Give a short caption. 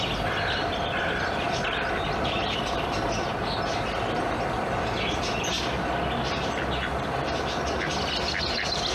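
Waterbirds calling on a pond.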